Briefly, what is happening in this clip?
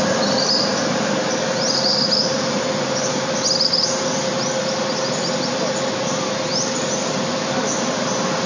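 Outdoor forest ambience: short, high, rising chirps repeating over a steady hiss and a faint steady hum.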